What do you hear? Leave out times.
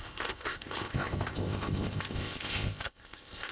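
Hand-held slate cutter biting through a roofing slate: a run of sharp crunching snaps as the edge is trimmed.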